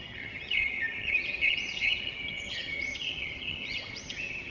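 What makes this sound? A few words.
birds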